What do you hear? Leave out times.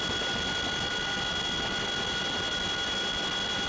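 Military helicopter cabin noise in flight: a steady rushing drone with several high, steady whining tones from the turbine engines and gearbox.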